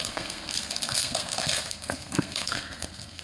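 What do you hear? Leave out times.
Panini Select soccer trading cards being handled and laid down one by one on a hard tabletop: scattered light clicks and taps of card stock, with some crinkling from the pack wrapper.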